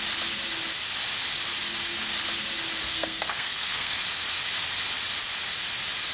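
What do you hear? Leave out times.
Steady hiss of hot nitrogen gas blowing from a nitrogen plastic welder's nozzle as its shoe tip smooths a polyethylene weld.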